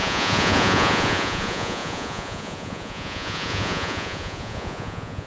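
Soft rushing noise that swells and fades twice, about three seconds apart.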